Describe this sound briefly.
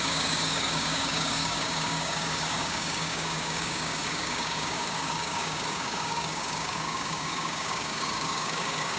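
Machinery of a breakfast cereal production line running: a steady mechanical hum with a constant low drone. It grows louder.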